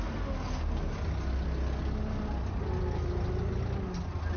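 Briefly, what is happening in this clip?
Ursus C-360 tractor's diesel engine running steadily under load while pulling a field cultivator, heard from inside the cab.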